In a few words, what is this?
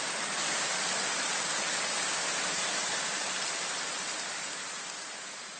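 noise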